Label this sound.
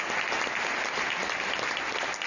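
audience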